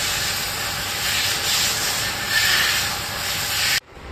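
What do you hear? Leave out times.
High-pressure water jet from a pressure washer hissing as it sprays against a scooter's rear wheel and underbody, surging louder a few times.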